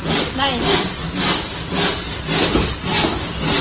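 Hand saw cutting a plywood sheet in quick, regular back-and-forth strokes, about three a second.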